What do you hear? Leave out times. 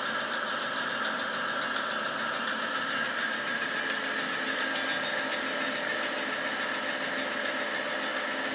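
Grinding machine running steadily, its abrasive wheel grinding the rotating welded-up bus wheel hub, a steady whine over a grinding hiss. It is taking down hard weld build-up on the wheel seat in passes of 0.15–0.2 mm.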